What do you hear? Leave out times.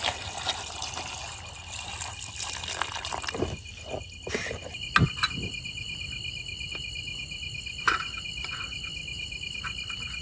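Crickets chirping steadily in a continuous high trill.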